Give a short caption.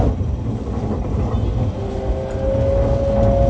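Toyo GTO VVVF inverter and traction motor whine, heard from directly above the motors of a Tokyu 1000 series car as it runs.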